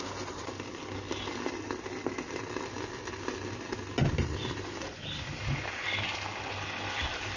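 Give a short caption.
Beaten eggs sizzling as they fry in a nonstick frying pan, with small clicks and two sharp knocks.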